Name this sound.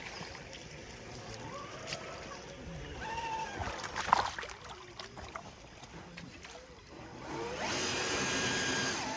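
RC car motor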